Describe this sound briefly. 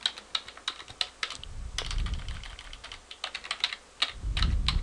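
Typing on a computer keyboard: irregular, fairly faint keystrokes as a line of code is finished.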